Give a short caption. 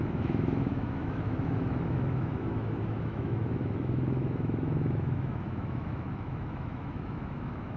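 Motorcycle engine and road noise as the bike rides between cars in slow traffic.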